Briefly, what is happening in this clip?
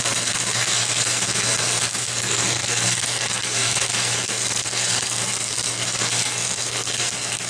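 Stick welding arc crackling and sizzling steadily as the electrode burns.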